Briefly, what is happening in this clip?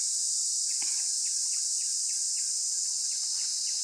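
Steady, high-pitched insect chorus that runs without a break.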